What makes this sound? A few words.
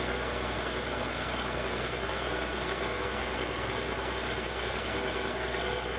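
drilling rig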